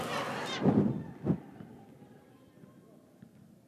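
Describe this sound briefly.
Indoor gym sounds of a youth basketball game.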